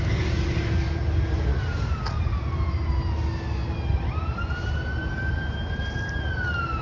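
A siren wailing in the distance: one tone that falls slowly, climbs again about four seconds in, and starts to fall near the end. A steady low rumble runs underneath.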